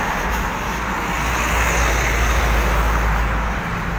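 Road traffic: a passing vehicle's engine and tyre noise over a low rumble, growing louder about two seconds in and then easing off.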